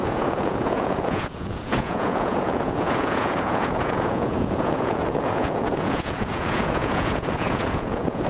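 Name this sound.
wind noise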